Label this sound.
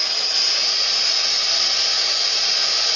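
torch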